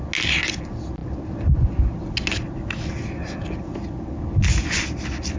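Sporadic handling noises from tying fishing line to a hook: soft rustles and sharp clicks of the line and fingers, with a low thump about one and a half seconds in and another about four seconds in as the hand and hook touch the table.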